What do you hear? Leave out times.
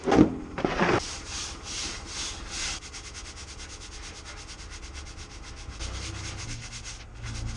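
A machine runs with a steady low hum.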